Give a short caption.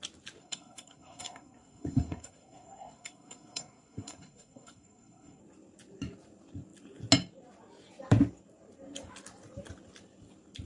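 Fingers mixing rice and chicken curry in a glass bowl: soft sticky squelches and scattered small clicks, with a few louder thumps.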